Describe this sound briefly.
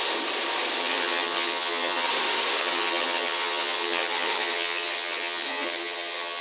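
Single-car KiHa 40 series diesel railcar running through the station.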